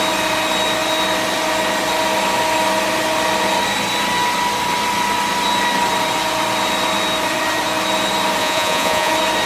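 Motor-driven knife sharpener running steadily with a high whine while the leather skiving knife is sharpened; it shuts off near the end.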